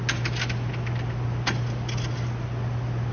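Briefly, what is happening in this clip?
Scattered light metallic clicks and taps of a screwdriver working screws and nuts loose on a metal frame, with small hardware clinking as it is handled. A steady low hum runs underneath.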